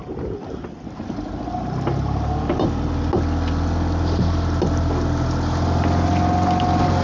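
A small boat's engine picks up and grows louder about one and a half seconds in, then runs steadily, pulling away after the last pot is dropped. A few sharp knocks sound over it.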